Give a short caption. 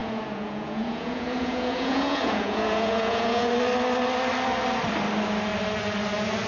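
Rally car engines at full throttle, the note climbing and dropping repeatedly with gear changes.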